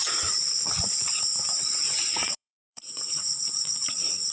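Steady chorus of insects, a shrill high chirring that holds without a break, with a few soft thumps. The sound cuts out completely for about half a second a little past halfway.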